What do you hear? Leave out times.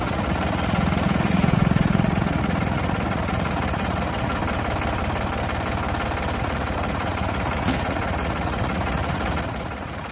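Sonalika DI-47 RX tractor's diesel engine running at idle.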